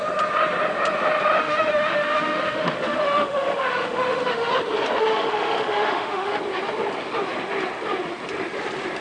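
Unlimited hydroplane running at racing speed past the shore: a steady engine whine whose pitch slowly falls as the boat goes by and moves away.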